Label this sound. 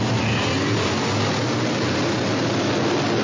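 race cars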